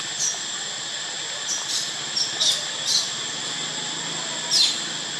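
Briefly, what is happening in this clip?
Steady high-pitched insect drone.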